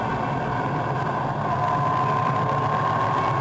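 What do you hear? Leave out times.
Touring motorcycle engine running steadily at road speed, heard with wind and road noise from behind the windscreen. A faint whine near the top rises slightly in pitch a couple of times.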